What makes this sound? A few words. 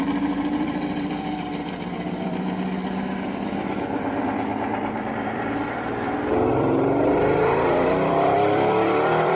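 car engine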